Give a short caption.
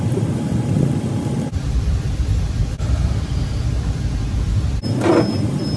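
Steady low rumbling background noise from a running machine.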